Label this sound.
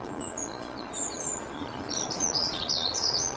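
songbird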